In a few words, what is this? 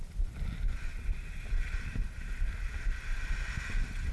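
skis on snow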